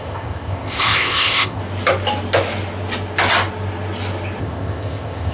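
Scattered clicks and a short scrape of cake-decorating tools being handled, the loudest click about halfway through, over a steady low hum.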